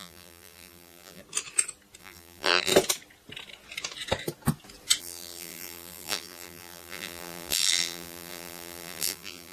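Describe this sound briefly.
Scattered clicks and clinks of small metal parts and hand tools being handled while the X-axis assembly of an Ender-3 V2 3D printer is taken apart.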